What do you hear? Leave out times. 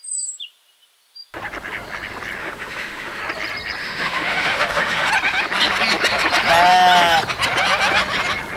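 Meadow birds calling on a silent background.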